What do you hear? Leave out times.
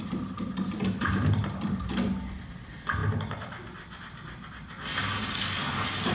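The soundtrack of a video artwork played into a gallery room: a low mechanical hum with low thumps and a few sharp knocks.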